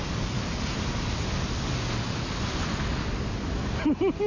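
Steady rushing of a waterfall and river in the gorge below. Near the end a quick run of short rising-and-falling pitched sounds cuts in over it.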